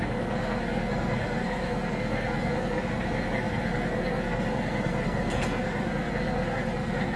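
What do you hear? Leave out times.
AM General Humvee's 6.5-litre V8 diesel idling steadily after a cold start.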